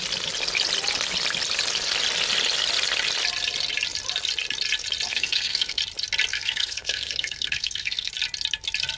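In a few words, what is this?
deep frying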